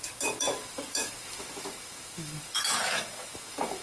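Wire whisk clinking against a glass mixing bowl while beating an egg and yogurt mixture: a few sharp clinks in the first second or so, then a louder clink with a short ring about three seconds in and one last tap near the end.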